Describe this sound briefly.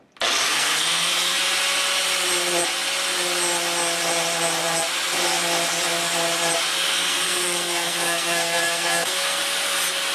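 Angle grinder grinding the weld bead off the steel end of a hydraulic cylinder rod: a few knocks of handling.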